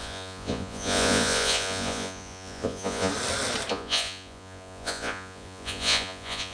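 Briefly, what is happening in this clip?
Cordless drill driving bolts to fasten the seat to a metal-framed dining chair, in several short runs that rise and fall in pitch, with clicks and knocks from handling the chair parts between them.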